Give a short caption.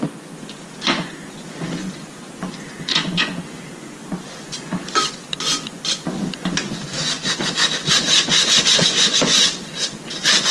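Repeated scratchy rubbing and scraping strokes as caked dirt, dust and leaf debris are scrubbed out from around a car's radiator.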